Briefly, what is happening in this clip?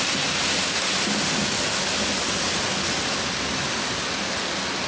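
Model freight train running across a steel truss bridge on a model railway layout.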